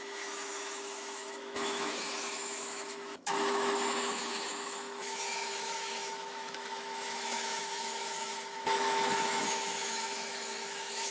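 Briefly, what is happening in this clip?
Table saw with a circular blade cutting through a paper-covered acrylic sheet: a steady motor and blade whine under a rasping cutting noise that rises and falls as the sheet is fed through.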